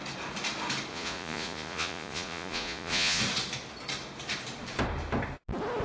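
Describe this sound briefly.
Irregular knocks and scuffs on a hardwood floor over a steady hiss.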